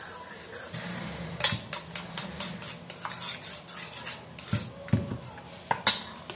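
Metal spoon stirring thick rice-flour batter in a stainless steel bowl, scraping and clinking against the bowl, with several sharp clinks, the loudest about two seconds in and near the end.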